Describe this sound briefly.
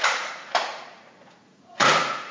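Nerf Elite Strongarm dart blaster being fired repeatedly: a series of sharp pops and clacks, each ringing briefly in the hallway.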